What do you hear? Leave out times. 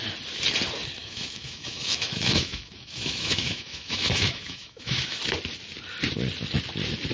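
Bubble wrap and plastic packaging being handled and unwrapped, with irregular rustling and crinkling.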